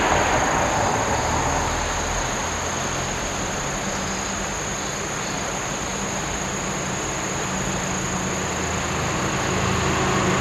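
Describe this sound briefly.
A KiHa 40 single-car diesel railcar running along a viaduct.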